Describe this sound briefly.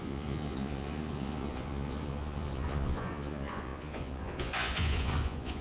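Steady low rumble.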